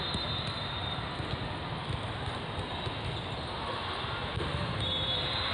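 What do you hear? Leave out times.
Busy indoor volleyball tournament hall: a steady din of many courts and voices.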